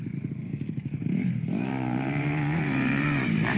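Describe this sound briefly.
Dirt bike engine idling.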